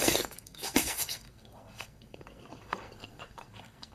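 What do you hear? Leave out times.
Close-miked eating sounds.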